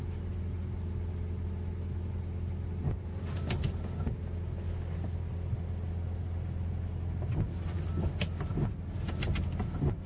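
Car running with a steady low hum inside the cabin, while the windshield wipers sweep the wet glass with irregular knocks and rubbing sounds, most frequent in the last few seconds.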